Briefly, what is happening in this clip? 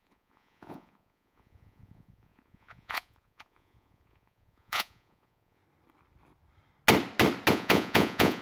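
Semi-automatic box-magazine shotgun firing.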